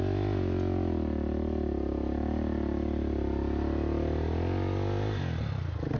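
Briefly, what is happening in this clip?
Dirt bike engine pulling steadily under load up a rutted trail.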